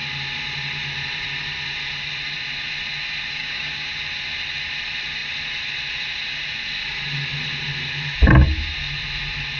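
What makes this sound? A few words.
CNC mill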